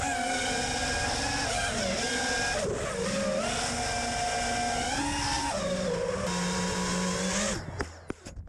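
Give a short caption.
FPV quadcopter's Emax RS2205 brushless motors and propellers whining in flight, the pitch rising and falling as the throttle changes.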